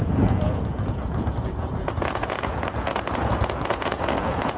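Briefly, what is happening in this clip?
Fireworks display: aerial shells bursting with deep booms under a dense, continuous crackle of many small pops.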